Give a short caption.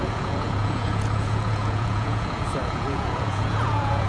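Steady low rumble of a fire truck's engine idling and moving in the parade.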